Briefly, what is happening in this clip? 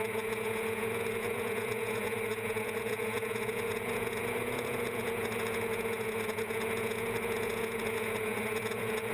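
DJI Flame Wheel F450 quadcopter's brushless motors and propellers running, heard from a camera on the frame.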